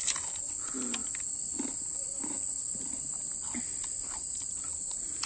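A steady high-pitched chorus of crickets at night, with faint crunching chews of a crisp fried onion samosa.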